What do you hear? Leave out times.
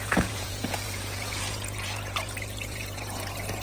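Water spraying and trickling as a spray wand is worked through the shallow water of a pond, over a steady low hum.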